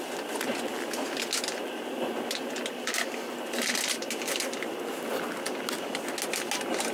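Passenger train running, heard from inside the carriage as a steady noise, with irregular sharp clicks and crackles scattered through it, the strongest about three seconds in and near the end.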